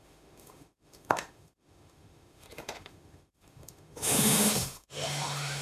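A bathroom tap runs for about a second, about four seconds in. Just after, an electric toothbrush is switched on and buzzes steadily with a low hum.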